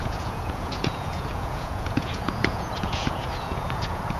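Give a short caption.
Tennis balls bouncing on a hard court and struck by rackets: scattered sharp pops at irregular spacing, over a steady background hiss.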